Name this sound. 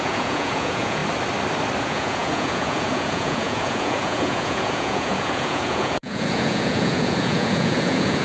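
stream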